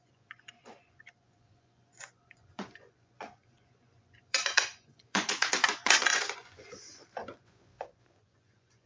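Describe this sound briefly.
Small plastic parts of a motorized toy engine clicking and tapping as it is taken apart by hand.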